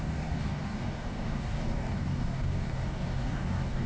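Steady engine and road noise of a car driving at an even speed, heard from inside the cabin as a low hum.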